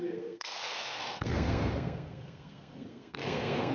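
A bamboo shinai striking a kendo dō (torso protector): one sharp crack about half a second in, followed by loud noisy movement, with another burst of noise near the end.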